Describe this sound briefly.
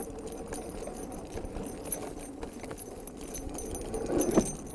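Zero FX electric enduro motorcycle ridden over a bumpy dirt track: a steady hum from the electric drive under a jangling rattle from the bike, with a few thumps over bumps.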